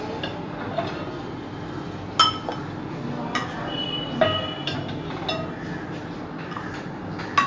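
A steel ladle clinking against glass tumblers as hot ragi porridge is ladled into them: a string of sharp clinks with a short ring, the loudest about two and a half seconds in and near the end.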